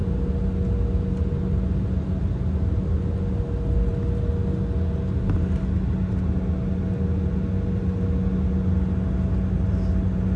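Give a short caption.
Cabin noise of an Embraer 175's GE CF34-8E turbofan engines, heard from a window seat while taxiing: a steady low hum with a few steady whining tones.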